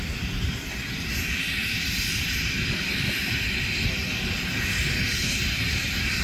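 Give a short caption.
Sikorsky S-76C+ helicopter running close by, its main rotor chopping and twin turboshaft engines whining.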